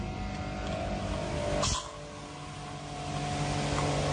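Portable electric pressure washer running with its motor humming steadily. About two seconds in there is a short sharp burst, then the hum drops in pitch and the hiss of the water jet from the spray gun grows louder.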